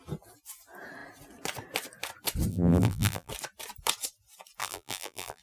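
A deck of tarot cards being handled and shuffled by hand: a quiet run of quick card clicks and flicks, with a heavier rustle of the cards about two and a half seconds in.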